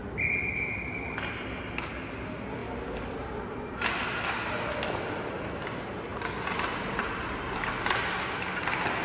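Ice hockey play in a rink: sharp knocks of sticks and puck over the arena's steady noise, coming thickly from about halfway through. About half a second in, a brief steady high tone sounds.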